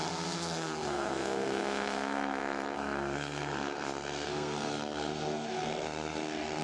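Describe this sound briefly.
Speedway motorcycle's single-cylinder methanol engine running hard.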